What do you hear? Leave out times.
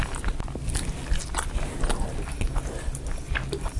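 Close-miked eating sounds: chewing handfuls of chicken biryani, with frequent wet mouth clicks and smacks.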